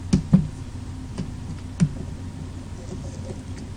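A few faint computer clicks over a low steady hum: two close together just after the start, then single clicks at about one and a half and two seconds.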